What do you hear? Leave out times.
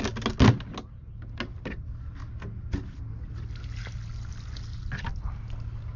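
Plastic buckets and lids knocked and handled while liquid paver sealer is poured into a bucket, with many short clicks and knocks and a steady low hum underneath.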